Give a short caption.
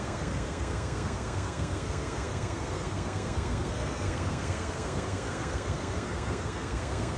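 Ocean surf as a steady, even rushing, with no distinct waves breaking.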